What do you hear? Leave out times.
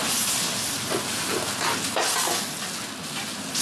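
Greens and raw sliced meat sizzling in a hot metal wok, with a steady hiss.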